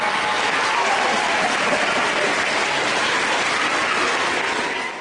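Audience applauding, a dense, steady clatter of many hands that cuts off abruptly near the end.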